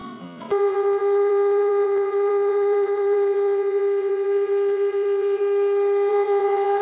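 A conch shell (shankha) blown in one long, loud, steady blast. It starts about half a second in, holds one pitch for about seven seconds, then rises slightly and cuts off just before the end.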